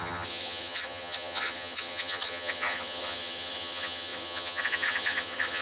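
Metal clicks of a 14 mm wrench turning the nut on a broken-spark-plug porcelain extractor, its centre shaft held by a ratchet: scattered faint clicks, then a quicker run of clicks near the end. Turning the nut draws the broken ceramic insulator out of the spark plug's electrode shield.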